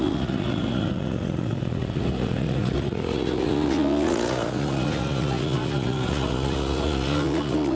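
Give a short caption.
150 cc pit bike's single-cylinder four-stroke engine under way at close range, its pitch rising and falling again and again as it accelerates and backs off.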